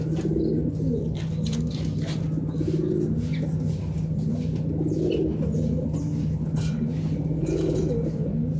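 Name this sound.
dove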